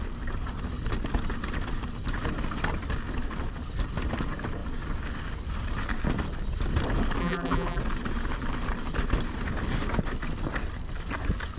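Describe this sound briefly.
Mountain bike descending a dry, rocky dirt trail: tyres crunching over loose gravel and the bike rattling over bumps.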